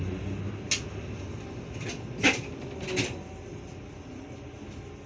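Inside a moving trolleybus: a low hum fades in the first half-second, then four sharp knocks, the loudest about halfway through, over steady cabin noise.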